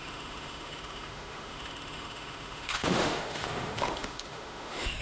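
A single loud, sharp bang about three seconds in, fading quickly: a plastic pop bottle pumped full of compressed air bursting as a crossbow arrow hits it. Faint insect chirping runs before the bang.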